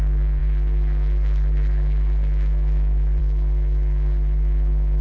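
Loud, steady electrical mains hum at a low pitch with a stack of overtones, from a ground fault in the audio feed. A few faint ticks sound in the middle.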